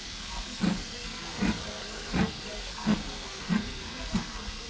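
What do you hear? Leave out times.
Steam locomotive chuffing: regular exhaust beats, about nine of them, coming slightly quicker as it goes, over a constant steam hiss.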